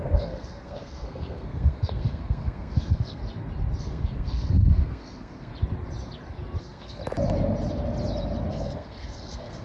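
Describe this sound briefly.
Small birds chirping over and over.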